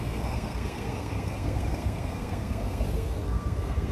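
Road traffic: a motor vehicle going by on the street, over a steady low rumble.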